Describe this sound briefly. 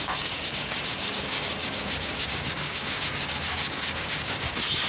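Fingers rubbing and scrunching through long hair and over the scalp in a head massage.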